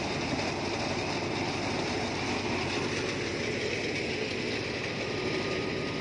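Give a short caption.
Tractor-driven wheat thresher running steadily, fed bundles of cut wheat, with the tractor engine turning it through a PTO shaft and V-belts.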